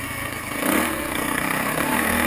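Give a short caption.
Dirt bike engine revving up and down over a rough trail.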